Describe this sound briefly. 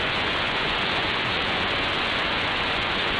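Loud, steady rushing wind noise on a motorcycle-mounted action camera's microphone while riding, with no engine note standing out.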